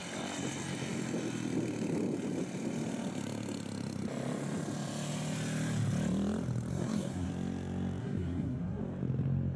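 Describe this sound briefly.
KTM 450 supermoto's single-cylinder four-stroke engine revving up and down hard during wheelies, its pitch rising and falling with the throttle.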